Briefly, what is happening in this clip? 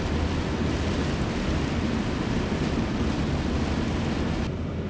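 Road vehicles on a wet, slushy highway.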